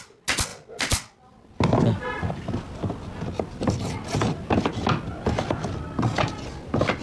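Pneumatic nail gun firing three sharp shots about half a second apart, driving nails into a pine frame. Then wooden boards clatter and knock as they are laid into the frame, with a louder knock near the end.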